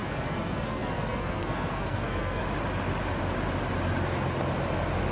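Steady rushing of a rocky mountain stream, growing a little louder in the second half as it is approached.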